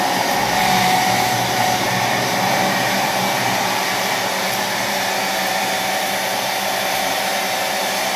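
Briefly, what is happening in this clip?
Handheld hair dryer running steadily on full blow, a continuous rush of air with a steady motor whine through it, as it is waved over hair.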